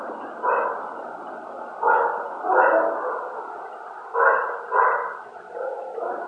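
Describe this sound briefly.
Shelter dogs in the kennels barking over and over, in short barks that come in quick clusters.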